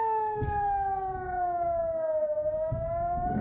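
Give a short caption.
Civil defense air-raid siren sounding a rocket alert.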